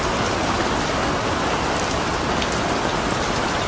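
Steady rain falling, an even hiss with a few distinct drops standing out.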